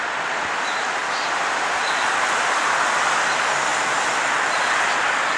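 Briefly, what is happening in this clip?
Electric train running at speed: a steady rushing rail noise that grows a little louder.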